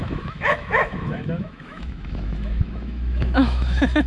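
A dog barks twice in quick succession about a second in. Then, from about halfway, a car engine idles with a steady low hum, heard from inside the cabin.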